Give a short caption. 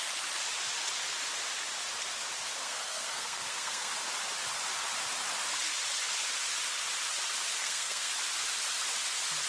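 Shallow water rushing steadily down the limestone cascade of the Bua Tong (Sticky) Waterfall, an even hiss of flowing water.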